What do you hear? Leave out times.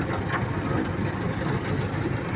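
A river cruise ship's diesel engines running with a steady low rumble as it pulls away from the quay, water churning at its stern.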